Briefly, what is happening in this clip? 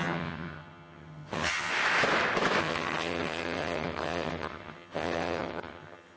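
Combat in a ruined town.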